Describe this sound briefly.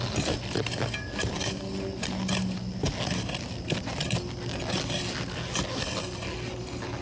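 Shovel digging a planting hole.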